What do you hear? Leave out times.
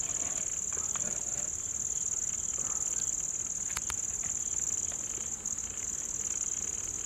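Steady, high-pitched chirring of an outdoor insect chorus, crickets or similar.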